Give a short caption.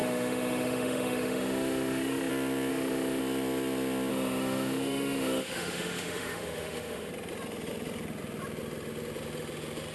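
Dirt bike engine running under throttle.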